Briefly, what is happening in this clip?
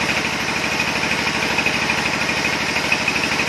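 Sawmill band saw running steadily with an even mechanical drone as it saws a slab off a log of red-hearted wood.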